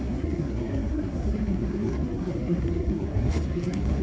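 Airbus A330 cabin noise while taxiing: a steady low rumble from the engines and the aircraft rolling over the concrete, with one brief click about three and a half seconds in.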